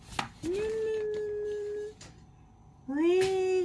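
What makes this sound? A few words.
child voice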